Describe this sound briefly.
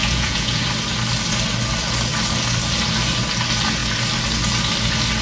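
Diced onion, green bell pepper and tomato sizzling steadily in hot oil in a nonstick frying pan, stirred with a spatula.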